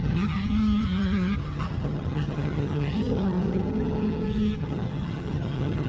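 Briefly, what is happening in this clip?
Dirt bikes racing off-road: a constant rushing noise with engines revving and easing off.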